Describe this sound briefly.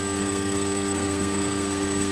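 Steady background hum and hiss with several constant tones, and no distinct event.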